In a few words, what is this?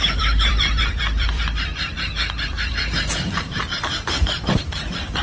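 laughter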